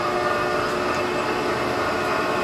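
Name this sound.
lathe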